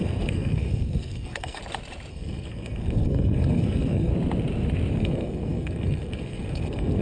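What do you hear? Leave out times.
Riding noise of a downhill mountain bike picked up by a helmet-mounted GoPro: wind buffeting the microphone and tyres rumbling over the dirt trail, rising and falling with speed.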